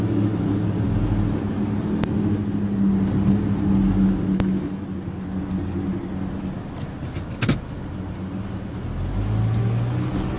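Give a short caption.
A 2011 Nissan Altima creeping slowly, heard from inside as a steady low hum.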